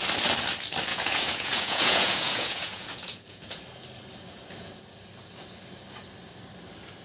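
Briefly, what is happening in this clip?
Plastic packaging, a courier mailer and a clear plastic wrapper, crinkling and rustling in irregular bouts as it is handled and opened.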